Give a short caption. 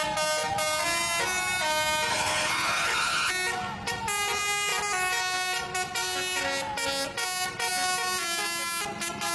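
Bus telolet horn playing a tune of short, stepped air-horn notes over the bus's engine.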